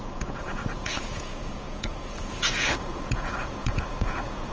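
Stylus handwriting on a pen tablet: a scattering of sharp light taps, about six, with a brief soft scratch of the pen tip a little past halfway.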